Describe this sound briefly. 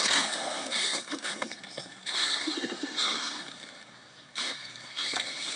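Kyosho DRX RC rally car's brushless electric motor whining in repeated bursts of acceleration and easing off as the car runs over loose dirt.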